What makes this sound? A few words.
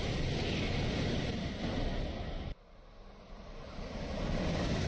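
bullet train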